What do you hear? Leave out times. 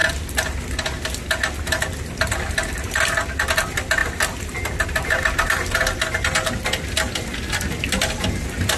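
Rain falling and pattering on a nearby surface, with many sharp drop hits, over a low steady rumble.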